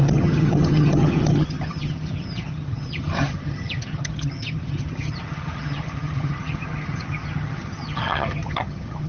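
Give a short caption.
Chickens clucking.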